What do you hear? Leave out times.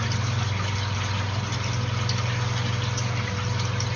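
Steady low hum of a running water pump, with an even hiss of moving water over it.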